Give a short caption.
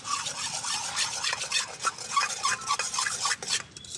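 Metal spoon stirring and scraping puffed rice with chutney in a stainless steel bowl, quick clinking strokes against the bowl.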